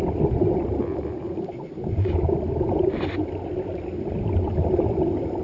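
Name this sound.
air bubbles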